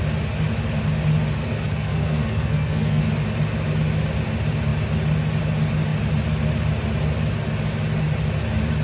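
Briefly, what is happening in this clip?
Steady low machine hum, even and unchanging throughout.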